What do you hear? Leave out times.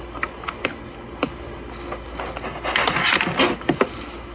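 Irregular small plastic clicks and taps of charging cables and a USB plug being handled and fitted into a power bank.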